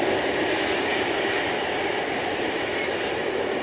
Two carriage diesel train heading down from Kirkby Stephen station towards Appleby. Fredorded with two mics for the footbridge. Pearl MS-8, Teninga parabolic, SD Mix Pre 10t. Part of a set of sounds recorded and mixed by Dan Fox into a sound mosaic of the Westmorland Dales.
North West England, England, United Kingdom, 17 May 2022, 11:19